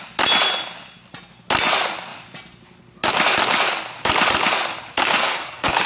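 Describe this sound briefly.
Pistol shots in a timed practical-shooting course of fire.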